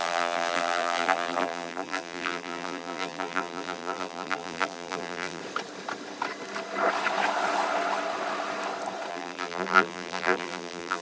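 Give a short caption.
JR West 283 series limited express train running, sped up: a steady mechanical hum with swelling whine and a rapid clatter of clicks from the wheels over the rails.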